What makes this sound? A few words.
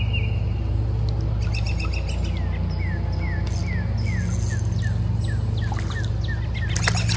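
bird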